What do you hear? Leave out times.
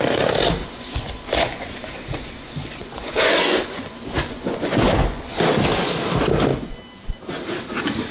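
A cardboard shipping case being opened and unpacked.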